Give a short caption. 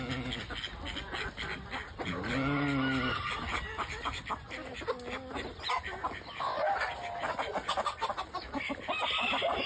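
Chickens clucking.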